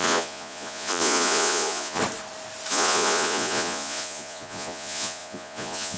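A man breathing heavily: three long, noisy breaths about a second each, with a faint voiced edge.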